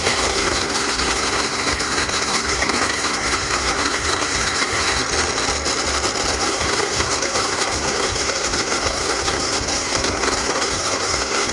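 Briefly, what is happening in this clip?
Countertop kitchen blender running steadily at one speed with a steady hum, a gritty, sandy mixture rattling around its plastic jar.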